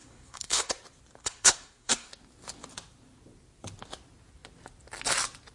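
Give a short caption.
Painter's tape and duct tape being pulled off the roll and torn by hand: short rips and crinkles, some in quick runs, with quiet pauses between.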